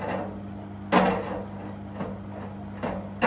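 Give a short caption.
Washing machine drum turning with a steady motor hum.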